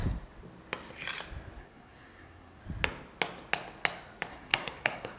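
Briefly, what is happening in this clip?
Spoon clicking and scraping against a glass bowl while stirring thick chocolate icing.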